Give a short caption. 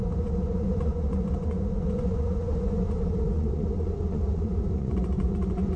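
Onboard sound of a vehicle cruising at an even pace: a steady engine drone over low road and tyre rumble.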